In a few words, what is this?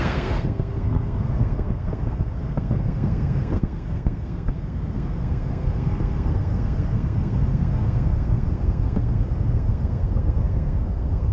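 car engine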